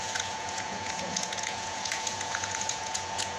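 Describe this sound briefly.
Thin plastic bags crinkling and crackling in quick, irregular bursts as they are opened and the chana chaat is shaken out onto plates.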